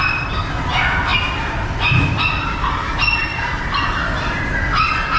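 Dogs barking in short, repeated calls, several overlapping at different pitches, over a steady low rumble.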